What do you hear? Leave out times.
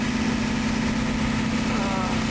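Car engine and road noise heard from inside the cabin at low road speed: a steady engine drone whose pitch shifts up and down a few times.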